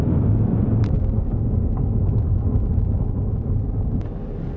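A car driving, its engine and tyres making a steady low rumble heard from inside the cabin, easing off a little near the end.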